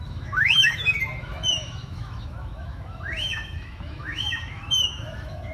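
Common hill myna giving loud, sharply rising whistles: a quick cluster about a second in, then single ones spaced a second or so apart.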